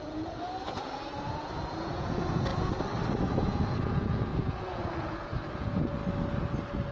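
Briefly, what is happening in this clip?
Wind buffeting the microphone and road noise from a Kaabo Wolf Warrior X Pro electric scooter ridden at speed.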